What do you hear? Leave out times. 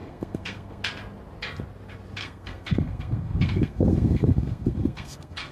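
Scattered clicks and knocks with a few dull thumps as someone moves about inside and around a large SUV, handling its seats, doors and tailgate.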